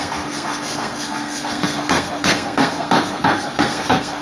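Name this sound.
power hammer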